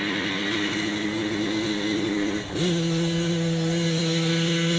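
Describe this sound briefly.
Tuned two-stroke moped engine revving hard as the bike climbs a grassy hill.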